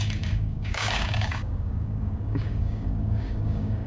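A sharp, breathy exhale lasting about half a second, about a second in, followed by a few faint rustles, over a steady low electrical hum.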